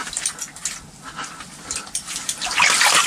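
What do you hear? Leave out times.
Light clicking from the fishing line and reel as a fish is drawn up.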